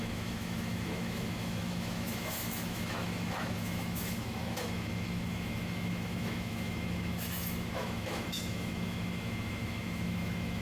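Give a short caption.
Knife filleting an olive flounder on a plastic cutting board: scattered quiet scrapes and clicks of the blade working along the bones.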